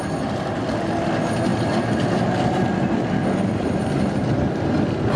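A vintage electric tram and its open-sided wooden trailer car passing close by, the wheels and motors rumbling on the rails and growing a little louder as the cars go past.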